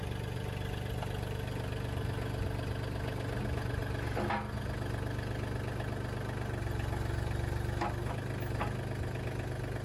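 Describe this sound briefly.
Mahindra 1626 HST compact tractor's three-cylinder diesel engine running steadily at idle.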